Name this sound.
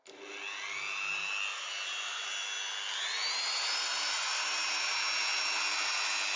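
rotary tool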